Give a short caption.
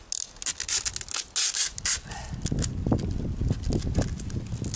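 Adhesive tape being pulled off its roll in rasping strips and wound around a wooden stick.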